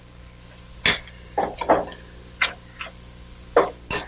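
A utensil clicking and tapping against a glass mixing bowl as ingredients are stirred: light, irregular taps, with two sharper knocks about a second in and near the end.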